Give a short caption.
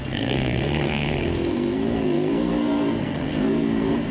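Yamaha dirt bike's engine heard from on board at race speed, revving up and down over and over as the throttle is worked and the gears are shifted.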